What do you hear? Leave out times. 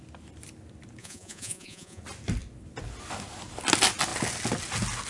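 Plastic wrapping crinkled and torn off a trading-card box, with scattered taps and scrapes of the box being handled on the table.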